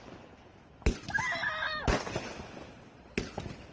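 Aerial fireworks going off: four sharp bangs at roughly one-second intervals, the second the loudest, with a short wavering high tone and a spell of crackle between the first two.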